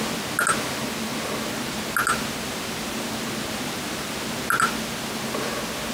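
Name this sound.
computer mouse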